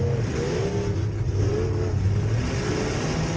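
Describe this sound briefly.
Demolition derby car's V8 engine running hard and revving, heard from inside the stripped car.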